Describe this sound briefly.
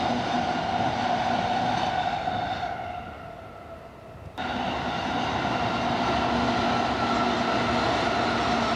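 A JR East E233-0 series ten-car electric train crossing a steel railway bridge: a loud, steady rumble of wheels on the bridge.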